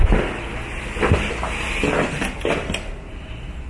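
Footsteps and a few light knocks and thumps while walking across hard flooring in an empty room. The loudest thump comes just after the start and another about a second later, with lighter clicks near the end.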